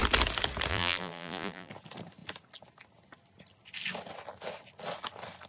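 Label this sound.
snack bag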